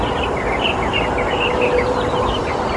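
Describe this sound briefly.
Many small birds chirping, with short, high calls that come thick and fast and overlap, over a steady outdoor hiss. A few low rumbles of wind on the microphone come and go.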